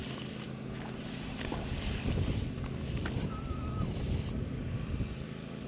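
Steady low hum of a bass boat's electric trolling motor, with wind on the microphone and light water noise.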